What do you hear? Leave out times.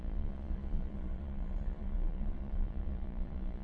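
Steady low rumble of idling diesel trucks.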